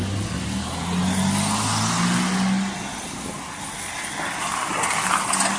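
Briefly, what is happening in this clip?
A car driving past on the street close by.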